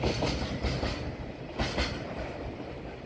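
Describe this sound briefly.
Wheels of Taki 1000 tank wagons clattering over rail joints, the classic freight-train joint sound.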